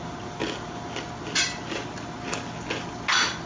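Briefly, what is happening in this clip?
A spoon scraping and clicking inside a small yogurt cup in short, scattered strokes.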